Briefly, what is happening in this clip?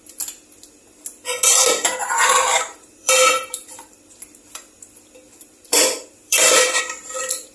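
Hands mixing raw chicken into a wet yogurt-and-spice marinade in a metal pot. The mixing comes in irregular squishing bursts, with clicks and clanks of the pot, and short pauses between the bursts.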